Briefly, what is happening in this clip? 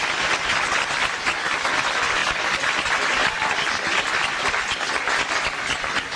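An audience clapping together in steady, dense applause.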